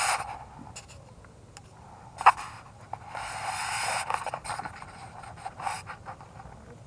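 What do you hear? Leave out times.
Scraping and rubbing against the camera's microphone as it is handled, in several short scratchy bursts.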